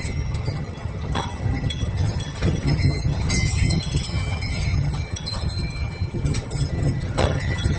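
Hail falling in a storm: hailstones clicking and clattering irregularly on hard surfaces over a steady hiss, with light high-pitched chiming ringing through it.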